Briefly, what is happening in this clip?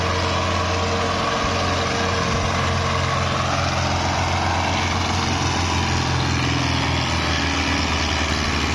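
Belarus tractor's diesel engine running hard under heavy load as it pulls a sugarcane-laden trolley stuck in soft ground.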